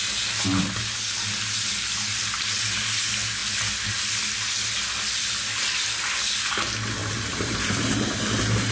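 Bath tap running a steady stream of water into a filling bathtub, a continuous hiss. A hand held in the falling stream breaks up the splash.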